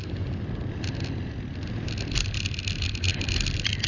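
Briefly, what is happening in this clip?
Riding noise of a bicycle on a tarmac road.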